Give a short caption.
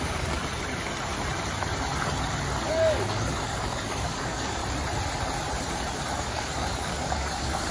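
Steady rush of water from a small garden stream running over rocks.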